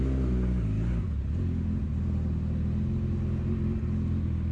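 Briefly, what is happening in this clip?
Honda CB1000R inline-four engine running at low revs.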